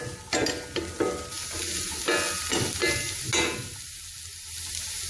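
Spatula scraping and knocking against a frying pan as chopped vegetables with egg and garlic are stir-fried in oil, each knock ringing briefly, over a steady high sizzle. The strokes stop about three and a half seconds in, leaving only the sizzle.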